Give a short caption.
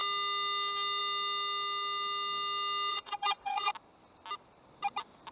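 Metal detector audio.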